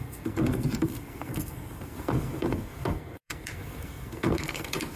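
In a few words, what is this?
water dispenser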